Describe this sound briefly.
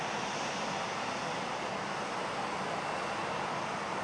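The twin CFM56-7B turbofan engines of a Boeing 737-700 running at taxi power as the airliner turns on the runway to line up for take-off.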